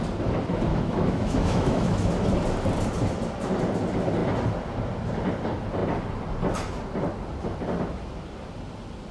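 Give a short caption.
Tram running along the track, heard from inside the passenger car: a steady rumble of wheels on rails with scattered clicks over rail joints.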